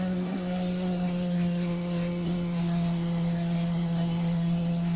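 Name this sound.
car engine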